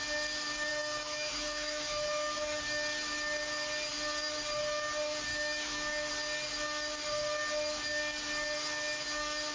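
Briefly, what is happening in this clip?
DMG MORI DMU 50 mill's spindle at 15,000 RPM driving a Kennametal HARVI III end mill through 1018 steel at 1,000 inches per minute: a steady whine of several tones over a loud hiss, with chips spraying off the cut.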